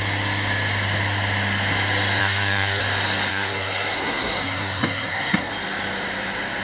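Class 153 diesel railcar's underfloor engine running with a steady low drone as the unit pulls away, weakening about halfway through. A few sharp clicks follow soon after.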